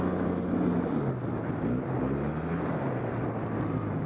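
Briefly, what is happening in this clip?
ATV engine running while being ridden through snow.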